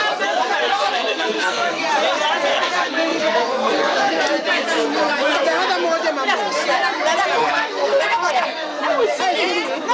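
Many people talking at once in a crowded room: a continuous babble of overlapping voices with no single speaker standing out.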